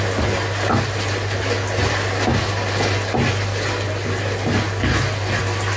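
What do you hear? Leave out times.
Minced beef chilli and rice frying in a pan with a steady sizzle, while a wooden spatula stirs it with irregular scrapes and knocks against the pan.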